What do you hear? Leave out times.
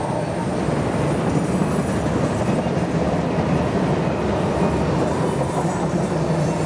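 Covered grain hopper cars of a freight train rolling past: a steady rumble and rattle of steel wheels on the rails, with a faint high-pitched wheel squeal coming and going a few times.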